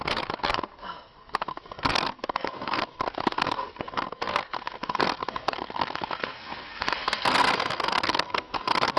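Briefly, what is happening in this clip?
Mountain bike riding fast down a forest dirt trail: a loud, continuous rush of wind and tyre noise, full of rattling knocks from the bike and camera jolting over roots and bumps.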